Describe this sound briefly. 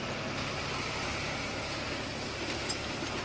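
John Deere 5055E's three-cylinder turbo diesel engine running steadily under load at a set 1500 rpm, driving a Shaktiman Tusker rotary tiller through the 540 rpm PTO, its blades churning soft field soil.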